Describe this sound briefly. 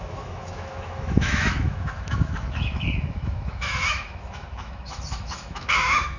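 Easter Egger and White Leghorn hens clucking as they forage, with about four louder calls spread through.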